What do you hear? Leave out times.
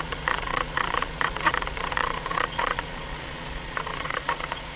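Model Class 60 diesel locomotive and its wagons running on a model railway, the wheels clicking and rattling over rail joints and points in uneven spells, over a steady low hum.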